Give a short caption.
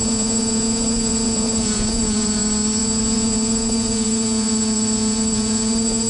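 Quadcopter's electric motors and propellers whining at a steady pitch in flight, heard from the camera on the craft.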